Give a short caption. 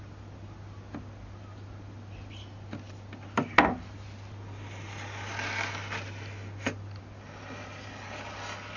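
Pencil scratching along a pine board as a line is drawn, in two stretches, with sharp knocks and clinks as the wood and a steel rule are handled.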